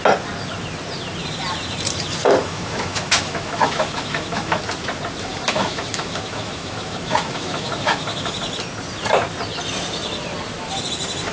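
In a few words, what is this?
hammer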